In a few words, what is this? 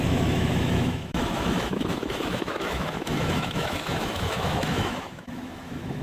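car crushing bottles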